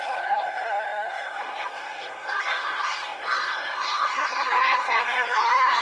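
Spectators' high-pitched voices shouting and calling out encouragement to children playing flag football: one long held shout near the start, then overlapping shouts growing louder toward the end.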